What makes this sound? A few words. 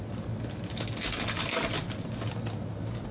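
card pack wrapper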